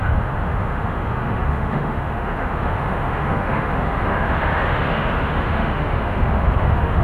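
Steady rumbling noise of road traffic and the bucket truck's running engine, with wind buffeting the microphone.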